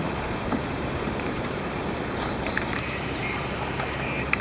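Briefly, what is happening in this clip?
Canoe and kayak paddling on a river: steady water and wind noise.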